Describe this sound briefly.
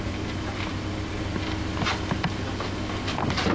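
Hands handling polystyrene foam wing-core blocks.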